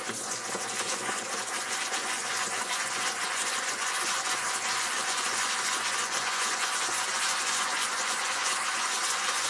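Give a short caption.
Red-hot metal ball sizzling in honey: a loud, steady hiss that starts suddenly and slowly fades as the ball cools.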